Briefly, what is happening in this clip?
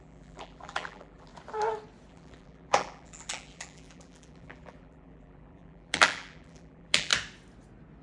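Irregular sharp taps and clicks as silicone pop-it toys and small objects are set down and moved about on a paper-covered table.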